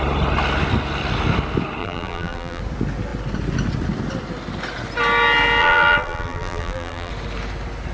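Low rumble of a passing train that drops away about one and a half seconds in. Then an approaching WDP4D diesel locomotive sounds one horn blast about a second long, a little past the middle.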